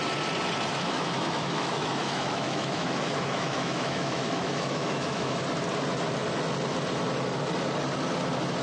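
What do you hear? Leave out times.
Diesel engine and machinery of a tracked Vögele Super 1800-1 asphalt paver running steadily at close range while it lays asphalt.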